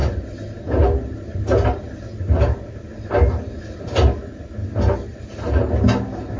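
Siemens WG56 iQ700 front-loading washing machine drum turning during its steam programme, the laundry tumbling and dropping with a soft knock a little more than once a second over a low motor hum.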